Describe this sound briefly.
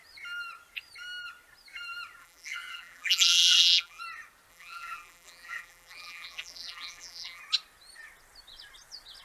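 Bicycle tyres rolling.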